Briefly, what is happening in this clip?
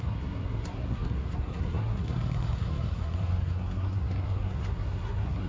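Old farm tractor engines running steadily. First comes the close, even drone of the Minneapolis-Moline tractor carrying the camera as it drives along the road.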